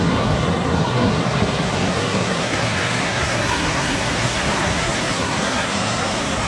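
Steady rushing of the Bomburu Ella waterfall and the cascade pouring into the rock pool, a dense noise heaviest in the low end. It cuts out for an instant near the end, then resumes.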